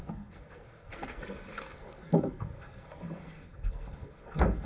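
Small waves lapping and slapping against the hull of a small aluminium boat, with two sharper knocks, about two and a half and four and a half seconds in.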